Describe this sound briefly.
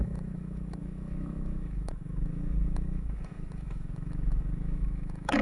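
Dirt-bike engine on a snowbike (motorcycle with a front ski and rear track) running through deep snow, its revs rising and falling.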